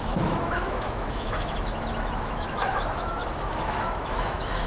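Farmyard birds calling now and then over steady outdoor background noise, with one sharp knock about half a second in.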